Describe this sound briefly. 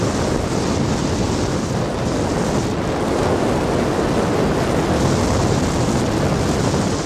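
Steady rushing wind and road noise from a car driving along, with wind buffeting the microphone.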